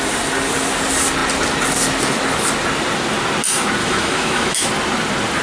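Room light switches flipped off: two short sharp clicks about a second apart, over a steady background hum.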